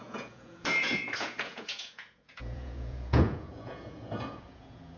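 Plastic medicine bottle cracking and bursting under a small shop press driven by a salvaged treadmill linear actuator. Several loud cracks come from about one to two seconds in. A short low motor hum follows, then a sharp crack at about three and a half seconds; the bottle's side blows out.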